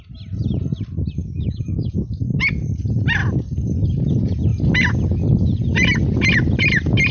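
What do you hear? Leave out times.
Female francolin (teetar) calling: a run of about ten quick, evenly spaced high notes.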